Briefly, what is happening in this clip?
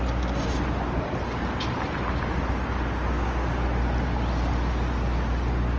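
City street traffic: a steady low rumble of cars and engines.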